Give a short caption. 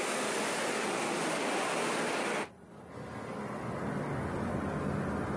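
Fireworks, an anar fountain and rockets, burning with a loud, steady hiss of spraying sparks.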